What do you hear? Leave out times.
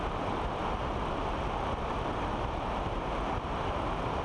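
Weight-shift microlight trike in cruise flight: a steady, loud rush of wind over the wing-mounted camera's microphone mixed with the drone of the trike's engine and pusher propeller.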